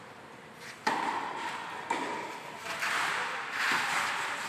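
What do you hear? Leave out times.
Tennis balls struck by rackets during a doubles rally: a few sharp hits with a short ping.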